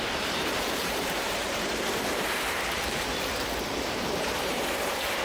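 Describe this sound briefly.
Ocean surf breaking on a beach.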